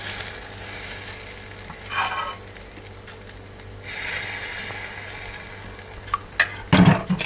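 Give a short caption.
Rice-flour batter sizzling as it is poured into the hot cavities of a non-stick pithe mould pan, in several stretches of hiss as each cavity is filled.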